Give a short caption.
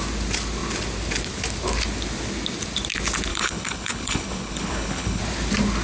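Small plastic containers handled and opened by hand: a glitter tube and little emoji-ball capsules.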